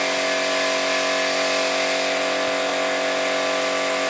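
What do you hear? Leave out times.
Steady hiss of compressed air and paint from a gravity-feed spray gun laying colour coat on a car's door panels, over a steady machine hum.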